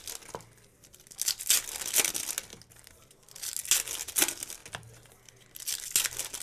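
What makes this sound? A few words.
card pack wrapper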